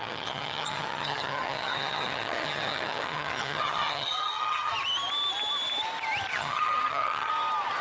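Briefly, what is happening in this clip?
Busy volleyball tournament hall: many voices of players and spectators talking and calling out, with volleyballs being hit and bouncing on the hardwood courts. Short, high referee whistle blasts sound several times.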